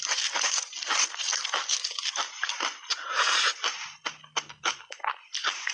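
Close-up chewing of refrozen shaved ice: dense, irregular crunching and cracking as the ice breaks between the teeth.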